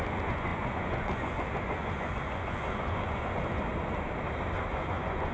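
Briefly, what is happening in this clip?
Loaded CSX coal hopper cars rolling past at close range: a loud, steady rumble of steel wheels on the rails.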